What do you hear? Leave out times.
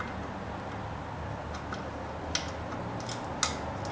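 A few light metallic clicks and taps from a bolt and bracket being handled and fitted.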